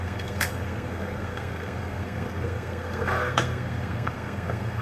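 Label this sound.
spoon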